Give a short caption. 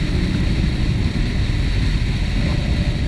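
Steady, loud rush of wind and road noise on a camera riding with a moving vehicle.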